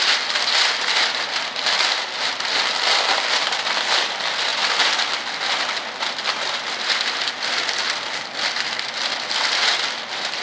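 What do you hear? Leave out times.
Clear plastic bag film being handled and pulled around: a continuous loud crinkling and crackling with no pauses.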